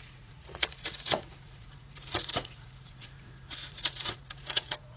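Donkey biting and gnawing a wooden fence rail: sharp cracking clicks of teeth on the wood, coming in short clusters several times.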